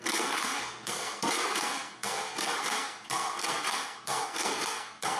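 Nerf Mega blaster being shot again and again: a quick run of sharp plastic clacks, roughly three a second.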